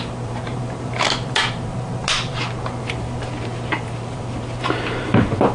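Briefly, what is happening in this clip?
Irregular sharp clicks and knocks of plastic and metal camera-mount parts being handled and fitted together: a DJI Osmo gimbal and its extension rod and clamp. The clicks come singly and in short clusters.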